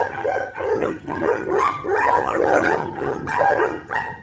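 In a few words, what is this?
dog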